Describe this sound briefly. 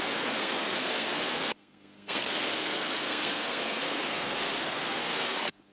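Loud, steady rush of water from the Krimml Falls, a large mountain waterfall, as recorded on Super 8 sound film.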